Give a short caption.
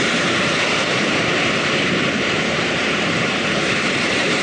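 Steady rush of wind and river water, an even noise with no distinct events.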